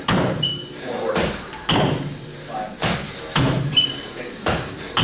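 Feet landing hard on a wooden plyo box and back on the gym floor during repeated box jumps: a series of heavy thuds about one a second. Twice there is a brief high squeak.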